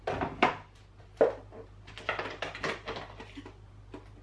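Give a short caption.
Knocks and clatter of a washing machine being loaded, its door and drawer opened and shut.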